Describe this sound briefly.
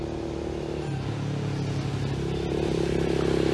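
A motor vehicle's engine humming.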